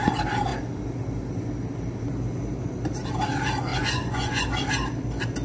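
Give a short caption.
Metal whisk scraping and stirring a crumbly flour-and-butter roux around a nonstick pan, in repeated strokes.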